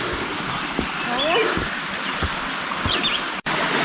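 Steady rush of a flowing creek, with a couple of soft footsteps and faint, brief calls in the background. The sound drops out for an instant near the end.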